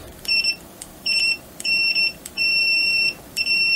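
Mustool MT11 multimeter's continuity buzzer beeping as its probe tips touch, signalling a closed circuit. There are five high-pitched beeps of uneven length, the longest lasting most of a second, each begun by a faint click of metal tip on tip.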